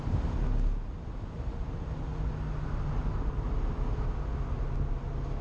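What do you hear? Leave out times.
Car engine at full throttle on a racing circuit, heard from inside the open-topped cockpit, its note slowly rising as it pulls through each gear.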